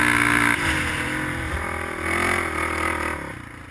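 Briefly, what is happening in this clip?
Dirt bike engine running under throttle through sand.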